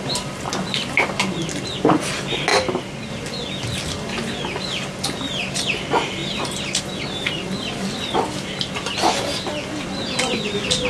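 Chickens calling: a steady stream of short, high, falling chirps, with scattered clicks from plates at the table and one sharp knock about two and a half seconds in.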